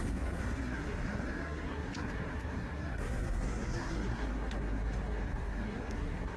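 A few light clicks from a spinning reel and rod being handled, over a steady low rumble.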